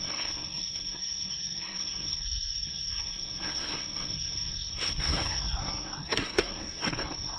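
Steady, shrill drone of insects in the garden vegetation, one constant high-pitched note. A few brief clicks come between about four and a half and seven seconds in.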